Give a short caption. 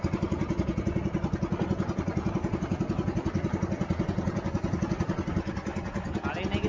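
A small fishing boat's engine running steadily under way, with the rush of water from the wake.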